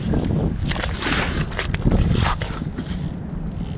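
Ice-fishing reel clicking and whirring as line is reeled in and pulled out against a big rainbow trout hooked below the ice, mixed with irregular knocks of handling.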